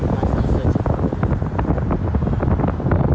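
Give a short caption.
Wind buffeting the microphone of a phone filming from a moving car, loud and gusty, over road and traffic noise.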